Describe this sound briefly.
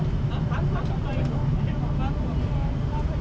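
Airliner cabin noise while taxiing.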